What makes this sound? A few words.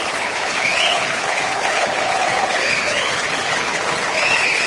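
audience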